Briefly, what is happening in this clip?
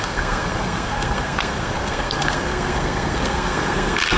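Diamond DA42 twin-propeller light aircraft's engines running with a steady drone that grows louder as it rolls along the runway. A camera shutter clicks a few times.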